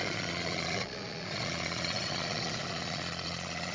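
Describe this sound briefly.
Sonalika DI-42 RX 4×4 tractor's diesel engine working hard to pull itself through deep paddy mud. Its speed repeatedly sags under the load and climbs back.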